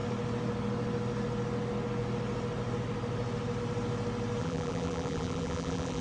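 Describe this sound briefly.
Carrier 3-ton R410A central air conditioner condensing unit running in cooling mode: a steady compressor hum under the even rush of the condenser fan.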